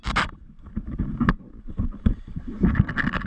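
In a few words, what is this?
gear handling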